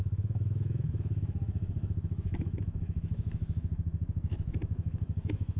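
An engine idling with a fast, even low pulse that starts just after the beginning and holds steady, with a few light knocks over it.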